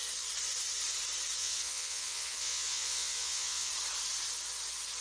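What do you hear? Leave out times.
Mackerel fillets and soy sauce marinade sizzling in a hot stainless steel frying pan as the marinade is spooned over the fish: a steady high hiss.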